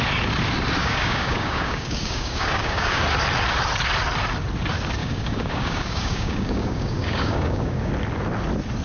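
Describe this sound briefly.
Wind rumbling on a helmet-mounted camera's microphone while skiing downhill.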